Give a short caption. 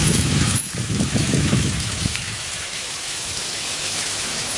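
Water from a garden hose spraying and splashing over a bathing elephant's hide and the wet ground, a steady rain-like hiss.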